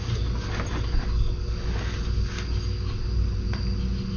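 Handling noises as a large turbocharger is turned over in the hands: a few light knocks and clicks with some rustling, over a steady electrical hum.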